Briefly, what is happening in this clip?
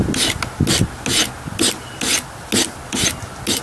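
Knife cutting and scraping along a lamb's shoulder blade to bone it out on a plastic cutting board.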